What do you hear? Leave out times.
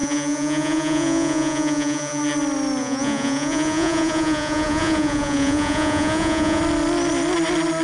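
QAV250 quadcopter's motors and propellers whining close to the onboard camera during flight.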